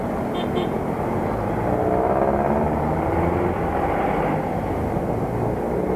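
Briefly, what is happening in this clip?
Motorcycle engine running with road and wind noise while riding in traffic.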